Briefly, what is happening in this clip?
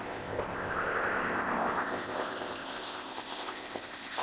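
Military vehicle noise.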